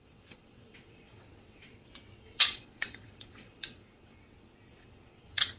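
A metal spoon clinking against a glass jar and mixing bowl as pickled jalapeño slices are spooned out: four short sharp clinks, the loudest about two and a half seconds in, over a faint low hum.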